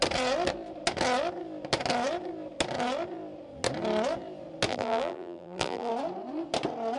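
Nissan GT-R twin-turbo V6 being revved hard over and over, about one quick rising rev a second, with sharp exhaust bangs on the blips. These are the backfire pops of a car tuned to shoot flames from the exhaust.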